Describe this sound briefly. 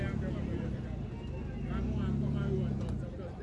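Motor vehicle engines running by on the street.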